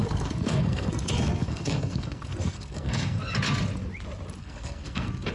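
Horses galloping on loose arena dirt: a run of irregular hoofbeat thuds, loudest about half a second in and fading as they move away.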